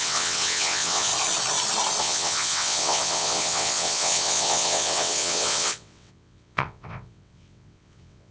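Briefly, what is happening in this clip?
Aerosol can of foam soap, in fact shaving cream, spraying in one long steady hiss.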